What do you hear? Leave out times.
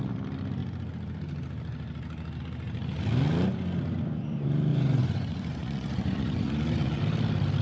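Demolition derby car engines revving hard and dropping back, several times over, with a few sharp knocks between.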